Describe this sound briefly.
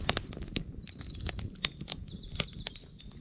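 Wood campfire of split logs crackling.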